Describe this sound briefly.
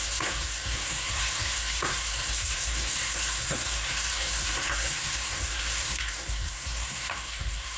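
Beef chunks and diced tomato sizzling in a non-stick frying pan while a plastic spatula stirs them, with scattered sharp clicks and scrapes of the spatula against the pan.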